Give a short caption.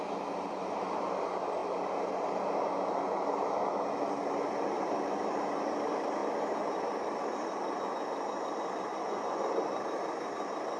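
Steady noise of road traffic.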